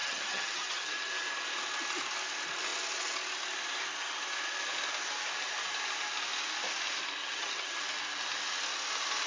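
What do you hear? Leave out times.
Kitfort KT-533 robot vacuum running.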